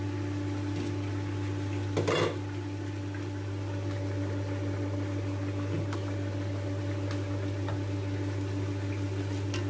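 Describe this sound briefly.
A spatula knocking and scraping against a frying pan now and then while sliced pork is stirred, over a steady low hum.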